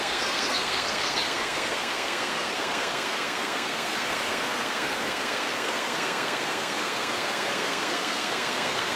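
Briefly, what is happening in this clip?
Wind blowing through the leafy tree canopy, a steady even hiss.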